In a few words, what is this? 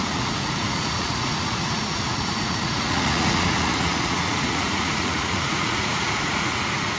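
jet engine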